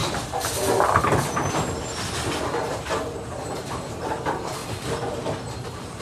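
Bowling alley machinery: AMF 82-90XL pinspotters running with a steady rumble, broken by scattered clattering knocks as a pinsetter deck lowers and sets pins.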